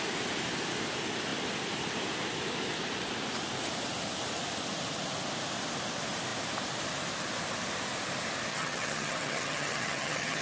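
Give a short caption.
River water spilling over a low weir: a steady rush of falling water.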